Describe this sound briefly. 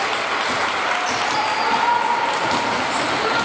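Basketball play on a wooden sports-hall floor: the ball bouncing, sneakers squeaking, and voices calling in the background.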